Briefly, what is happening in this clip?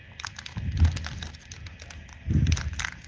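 Thin plastic candy-packet wrapper crinkling and tearing as it is opened by hand.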